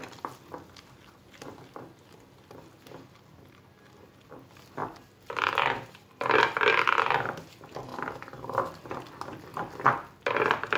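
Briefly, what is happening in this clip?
Wooden spoon stirring a thick batter in a glass bowl.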